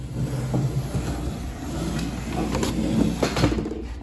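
Handling noise: soft rustling with a few light knocks, the sharpest about three to three and a half seconds in, as a phone camera is moved and a paperback book is held up to it.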